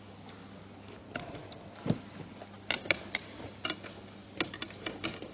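Scattered sharp clicks and small taps as a freshly landed carp is handled and unhooked at the landing net and keepnet beside the water.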